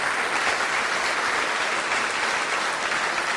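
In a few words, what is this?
audience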